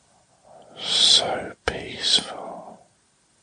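A man whispering two short phrases, each about a second long, with strong hissing 's' sounds and a brief break between them.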